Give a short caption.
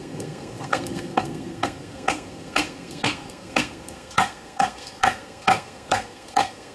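Hollow green bamboo being struck over and over.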